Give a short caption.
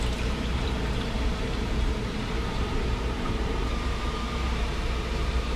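A sleeper train's steady running rumble heard inside its toilet compartment.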